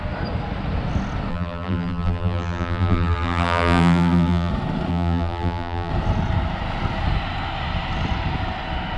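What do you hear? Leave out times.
Steady wind and road rumble from travelling along a paved highway.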